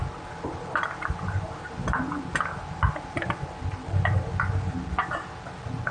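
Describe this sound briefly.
Hot oil frying sliced onions and ginger-garlic paste in a wok.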